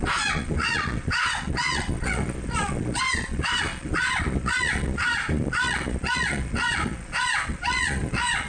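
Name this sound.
puppy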